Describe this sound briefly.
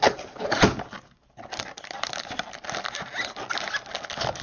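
A cardboard trading-card mega box being torn open by hand and its card packs pulled out: irregular tearing, rustling and crinkling with light knocks of cardboard, in short runs with brief pauses.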